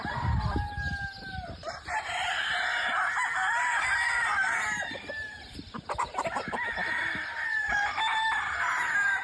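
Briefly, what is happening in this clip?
Many gamefowl roosters crowing, one after another and sometimes several at once, with barely a break between crows.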